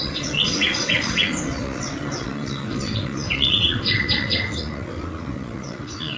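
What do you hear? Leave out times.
Small birds chirping and singing, many short repeated calls and trills overlapping, over a faint background noise.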